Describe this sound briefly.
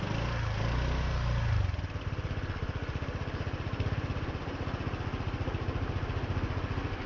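Motorcycle riding, with wind buffeting the camera microphone over the engine.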